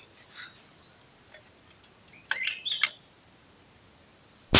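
A few faint bird chirps, then a single sharp gunshot near the end, the loudest sound, with a short ringing tail.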